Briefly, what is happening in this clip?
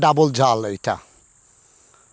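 Insects singing in a garden.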